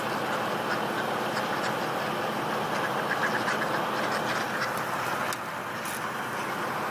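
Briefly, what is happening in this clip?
Truck engine idling steadily.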